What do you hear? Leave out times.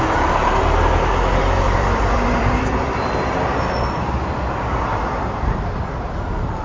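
A city bus pulls away with its engine running, fading into steady street traffic noise.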